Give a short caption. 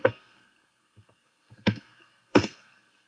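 Irregular clicks and taps, about eight, some in pairs, from typing a short reply on a device.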